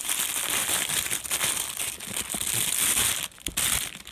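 Crinkling and rustling of product packaging being handled and opened with one hand, a dense crackle that dies down near the end after one last brief rustle.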